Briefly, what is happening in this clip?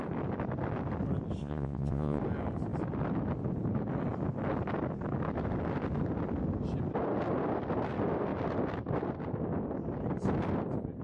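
Steady wind rushing over the microphone, strongest in the low end.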